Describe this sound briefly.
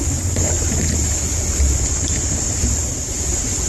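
Insects droning steadily in a high-pitched chorus, with scattered light clicks and taps of a knife and fork on a wooden cutting board.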